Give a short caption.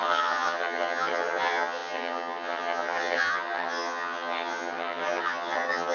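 Speech: a woman talking close up, over the chatter of a crowd in a large hall.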